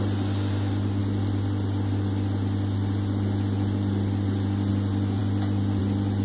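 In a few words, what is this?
hum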